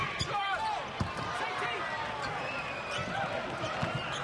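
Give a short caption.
Basketball being dribbled on a hardwood court during live play, mixed with voices and steady crowd noise.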